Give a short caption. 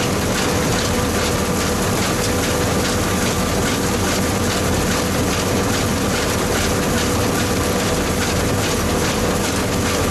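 1983 New Holland combine harvester with a Fiat diesel engine running under load while cutting and threshing wheat.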